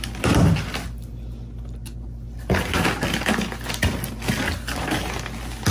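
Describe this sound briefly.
Cardboard boxes being opened by hand: flaps and cardboard knocking and scraping, with crinkling and tearing of packing paper as it is pulled out of a shoe box.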